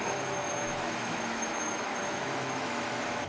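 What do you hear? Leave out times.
Vacuum cleaner running steadily, a drone with a few steady tones in it.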